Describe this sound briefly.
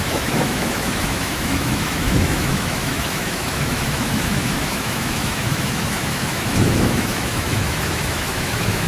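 Heavy rain falling steadily on a sheet-metal roof.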